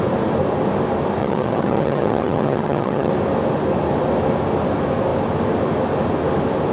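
Steady rushing noise of a Boeing 737 engine during a start, the start valve open and the core spooling up. This is the 'no N1 rotation' abnormal start: the fan shows no rotation while N2 and exhaust temperature climb.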